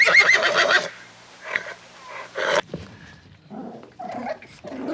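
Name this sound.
horse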